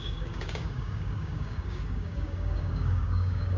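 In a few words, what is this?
traffic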